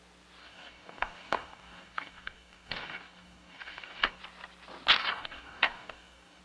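Paper rustling and shuffling on a desk, mixed with a run of sharp clicks and knocks from things being handled. The loudest knocks come about five to six seconds in.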